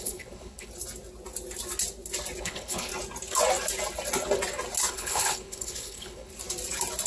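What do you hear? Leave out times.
Hands being washed under a running tap in a stainless steel kitchen sink: water running and splashing, with irregular small clicks and knocks.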